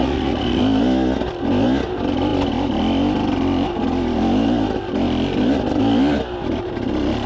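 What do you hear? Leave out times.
Beta enduro motorcycle engine under load on rocks, revved in repeated throttle bursts whose pitch climbs and drops.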